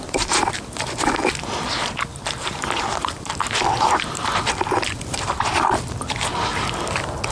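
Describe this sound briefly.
Stone pestle pounding and grinding chopped tomatoes, onion, chilli and coriander in a stone mortar, making irregular knocks and crunches.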